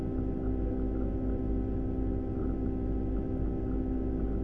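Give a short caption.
Steady electrical hum made up of several fixed tones, with no change in pitch or level, typical of mains hum picked up in a recording chain.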